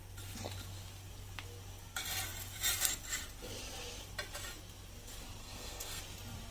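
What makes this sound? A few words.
spatula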